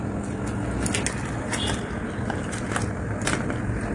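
A dog eating noodles from a foil tray: faint, irregular wet smacking and chewing clicks as it mouths the food.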